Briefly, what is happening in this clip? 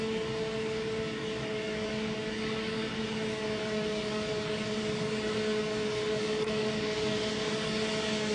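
Self-propelled forage harvester chopping maize, its engine and chopper running with a steady hum, together with a tractor pulling a silage wagon alongside.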